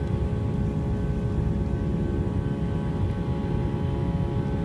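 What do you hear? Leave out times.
Boeing 737-800's CFM56 jet engines at low, steady thrust while the airliner taxis, heard from inside the cabin: a deep rumble with several steady whining tones over it.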